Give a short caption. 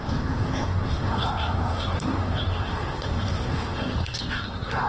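Birds chirping and calling, short notes over a low outdoor background.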